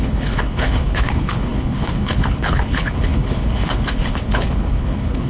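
A stack of paper cards shuffled by hand: a quick, irregular run of card flicks and snaps that starts about half a second in and stops about a second before the end.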